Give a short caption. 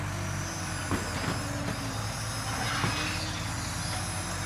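Radio-controlled construction machines running with a steady, low engine sound.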